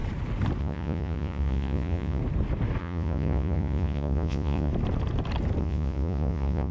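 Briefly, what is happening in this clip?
Mountain bike ridden on a forest trail.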